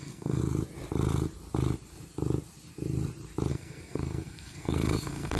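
Tabby cat purring close up against the microphone, the purr swelling and fading in a steady rhythm with its breaths, about one pulse every half second or so. Near the end comes one louder, harsher burst.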